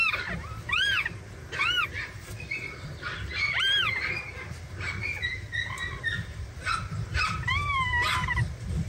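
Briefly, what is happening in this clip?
Newborn kittens mewing.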